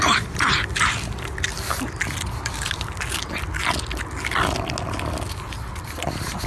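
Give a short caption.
A pug biting and crunching on a raw carrot: irregular crunches and chomps.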